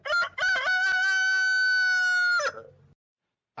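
A rooster crowing: a couple of short notes, then one long held note that cuts off suddenly.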